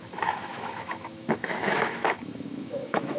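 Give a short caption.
Cardboard and plastic packaging being handled.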